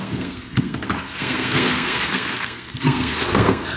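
Cardboard and plastic packaging rustling and crinkling as a delivered box is opened by hand, with a few sharper crackles near the end.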